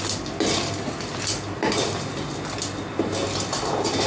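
Metal spoon stirring milk kheer in a metal kadhai, knocking and clinking against the pan about three times. A steady low hum runs underneath.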